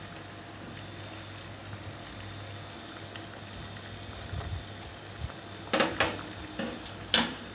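Vegetable soup with chicken bones simmering in a metal pot on a gas stove, a steady low hiss. About six seconds in come a few short, sharp clicks, the loudest a little past seven seconds.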